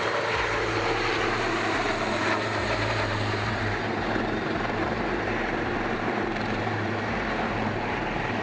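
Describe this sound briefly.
Denel Rooivalk attack helicopter flying past, its rotor and turbine sound loud and steady with a low hum underneath.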